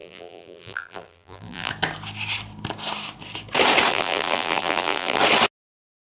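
Plastic protein shaker bottle holding coffee and whey protein, handled with small plastic clicks and scrapes, then shaken hard for about two seconds. The shaking is the loudest part and cuts off suddenly.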